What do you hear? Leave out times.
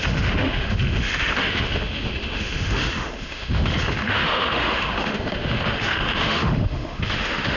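Mountain bike rolling over a rough trail of dirt, rocks and dry leaves: tyre crunch and frequent rattling knocks from the bike, with wind buffeting the microphone.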